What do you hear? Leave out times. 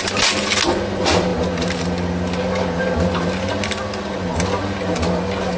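Irregular clicks, knocks and clatter of laptop parts being handled and taken apart by hand, over a steady droning hum.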